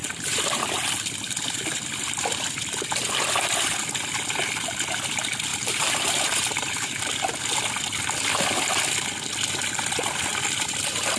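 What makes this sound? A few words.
pouring water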